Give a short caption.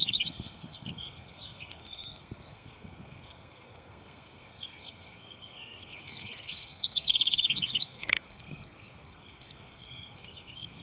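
Songbirds singing.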